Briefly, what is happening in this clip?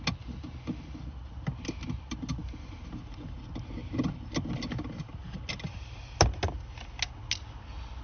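Socket ratchet clicking as a 10 mm bolt for a grounding wire is worked under a dashboard.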